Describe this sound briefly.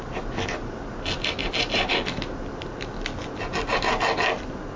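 Kitchen knife cutting refrigerated tube biscuit dough into pieces on a cutting board: faint scraping knife strokes in three short runs.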